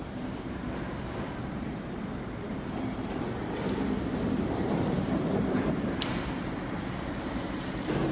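Class 84 electric locomotive rolling slowly on rails, being moved in from behind, with a steady rumble of wheels and running gear that grows louder as it nears. A single brief, sharp metallic sound rings out about two-thirds of the way through.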